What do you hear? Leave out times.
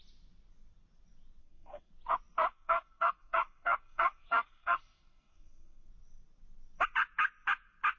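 Turkey yelping.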